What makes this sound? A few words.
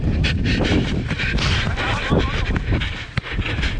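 running footsteps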